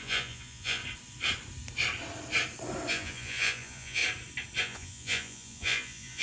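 Steam-locomotive exhaust chuffs from the DCC sound decoder of an Adams 415 radial tank engine model, played through the model's small speaker as it runs on a rolling road: an even beat of about two chuffs a second over a low steady hum.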